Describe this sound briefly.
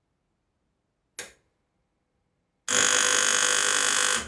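Gaggia Classic's vibration pump running dry, with no water in it, after a controller rebuild.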